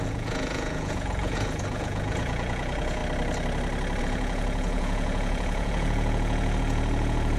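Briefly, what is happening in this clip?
Farm tractor engine running steadily under load while pulling a spring-tine cultivator between crop rows.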